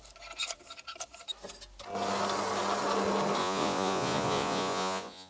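A small metal lathe runs while knurling a bronze valve guide: a steady motor hum with a dense grinding rub as the knurling wheels press into the turning guide. It starts about two seconds in and cuts off near the end, after a few faint clicks while the guide is oiled.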